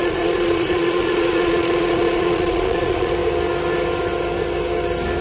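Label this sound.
CNC router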